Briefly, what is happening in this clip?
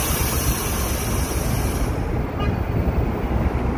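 R62A subway train standing in an elevated station, its equipment running steadily.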